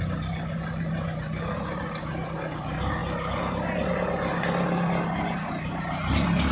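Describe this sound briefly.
Truck engines running on a muddy track, rising and easing.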